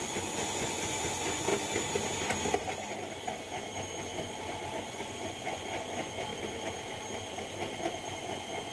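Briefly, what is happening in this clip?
K-45 electric drum drain snake running in a blocked shower drain, its motor whining steadily as the cable turns.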